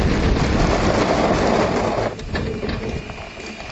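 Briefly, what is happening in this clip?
Wind rushing over the microphone and the tyres of an unpowered billy kart rumbling over a dirt road, as a loud even noise.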